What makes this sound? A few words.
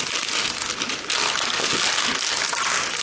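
plastic bag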